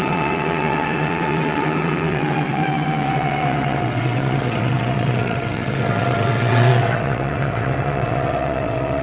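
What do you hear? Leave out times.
Diesel engine of an International 3588 2+2 tractor running steadily under load, heard from inside the cab while it pulls a 25-foot disk through corn stubble.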